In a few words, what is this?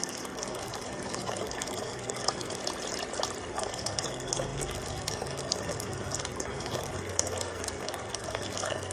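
pouring water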